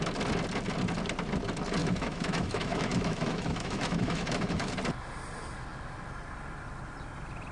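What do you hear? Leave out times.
Heavy rain in a hailstorm. A run of loud, sharp knocks of hailstones striking a hard surface gives way to a dense clatter, which cuts off abruptly to a quieter, steady rain hiss.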